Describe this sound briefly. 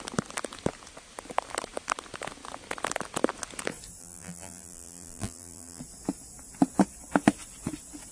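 Steady high chirring of field insects. Over it come bursts of clicking and rattling from granular fertilizer being scooped and handled.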